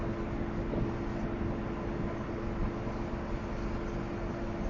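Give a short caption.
Intercity bus at steady cruising speed heard from inside the driver's cab: a constant engine and drivetrain drone with a steady whine over road rumble.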